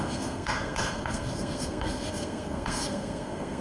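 Writing on a green board: soft strokes of the pen with a scatter of short, sharp taps as the letters are put down.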